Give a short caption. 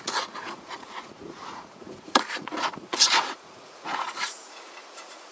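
A knife chopping fresh parsley on a plastic cutting board.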